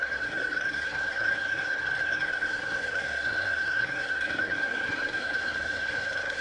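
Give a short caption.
Q'nique 19 longarm quilting machine running as it stitches free-motion swirls, with a steady high-pitched whine over a faint low flutter.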